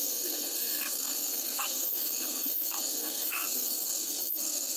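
Pencil torch flame hissing steadily as it heats the master cylinder body to loosen the old sight glass and its O-ring, with a few faint ticks.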